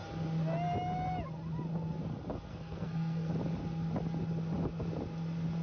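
Motorboat engine running steadily under way, with wind on the microphone and repeated short thumps. A brief high-pitched shout about a second in.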